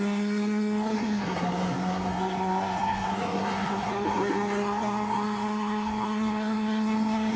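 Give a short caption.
Lada VFTS rally car's engine at high revs on a stage, heard inside the cabin. It is held hard in the gears.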